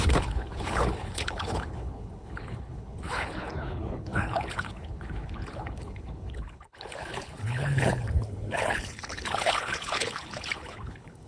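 Lake water sloshing and splashing around a floating carp retainer sling as it is handled in the shallows, with short rasping zip sounds as the sling is opened to release the fish.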